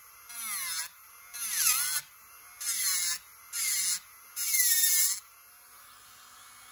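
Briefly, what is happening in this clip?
SUNNAIL electric nail drill, set at 16, grinding down the product on a nail in about seven short passes. Each pass is a loud grinding whine whose pitch sags as the bit bears on the nail, with the motor's quieter whir between passes.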